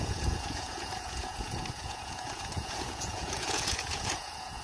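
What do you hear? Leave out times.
Electric drill with a mixing paddle stirring ceramic tile adhesive (thinset) in a plastic bucket.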